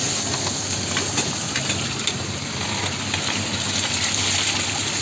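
A vehicle's engine running steadily as it drives along a muddy, rutted dirt road, with a few light knocks.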